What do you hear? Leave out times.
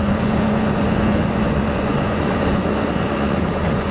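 2007 Bobcat S300 skid steer's four-cylinder diesel engine running steadily while the machine drives and lifts its loader arms and bucket.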